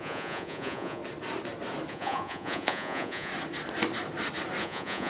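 A vinyl decal and its paper backing being handled on car paint during dry application: a run of dry rubbing and paper crackling, with a sharper click about three seconds in.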